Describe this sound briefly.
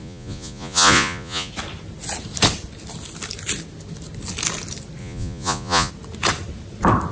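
Fingertips pressing and poking soft, sticky clay in a plastic tub, giving irregular sticky crackles and pops.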